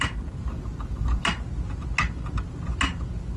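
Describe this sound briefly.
Sharp plastic clicks from a Lego garbage truck's rear hopper mechanism being worked by hand.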